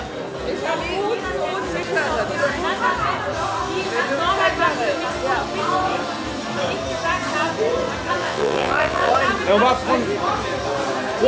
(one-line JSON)
{"title": "berlin, manteuffelstraße: club - the city, the country & me: confusion of tongues?", "date": "2016-07-03 02:03:00", "description": "french tourist ordering tequila\nthe city, the country & me: july 3, 2016", "latitude": "52.50", "longitude": "13.43", "altitude": "40", "timezone": "Europe/Berlin"}